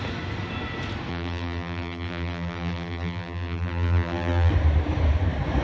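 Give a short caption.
Light rail train heard from inside the car: steady running noise with a faint high tone and a few light clicks.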